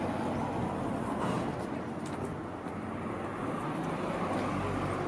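Street traffic noise: a motor vehicle's engine running steadily, with a low hum that grows a little stronger near the end.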